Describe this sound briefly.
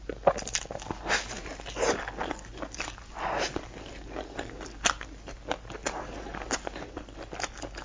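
Close-miked biting and chewing of a crusty baked bread roll: irregular crunches and clicks of the crust between the teeth, heard through a clip-on microphone.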